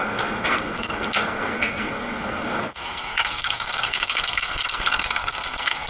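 Metal spoon stirring chia seeds soaking in water in a plastic tub: a fast run of wet clicks and scrapes that starts suddenly about two and a half seconds in and cuts off near the end. Before it, a few faint drips as lemon juice is squeezed in from a squeeze bottle.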